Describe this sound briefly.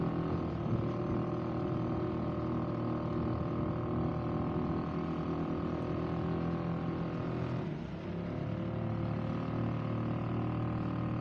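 Small fishing boat's motor running steadily under way.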